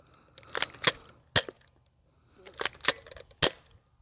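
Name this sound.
gel blaster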